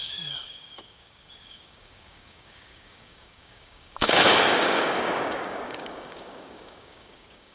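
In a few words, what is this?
gunshot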